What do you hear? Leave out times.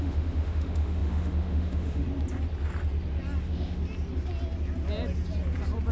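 Shuttle bus engine running with a steady low hum, with faint voices in the background.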